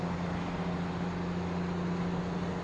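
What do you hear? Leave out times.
A 2nd-gen Dodge Ram's 24-valve Cummins 5.9 L inline-six turbo diesel is pulling under heavy load, about 20,000 lb gross, at highway speed.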